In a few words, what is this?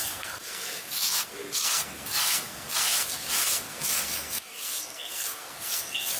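hand smoothing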